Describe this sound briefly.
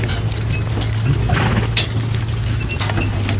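Horse hooves clip-clopping at irregular intervals, with harness jingling, over a steady low hum.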